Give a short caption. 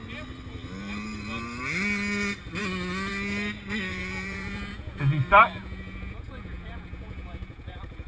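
Dirt bike engines idling nearby as a steady low rumble.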